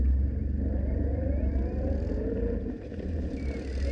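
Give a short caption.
Yamaha Wolverine R-Spec side-by-side's engine running and revving on a dirt trail, its pitch rising and falling, heard from the front bumper with a heavy low rumble.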